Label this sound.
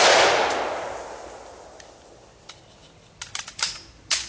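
rifle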